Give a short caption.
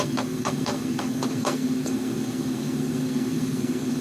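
Small plastic Littlest Pet Shop figures clicking and tapping against a plastic playhouse as they are moved about.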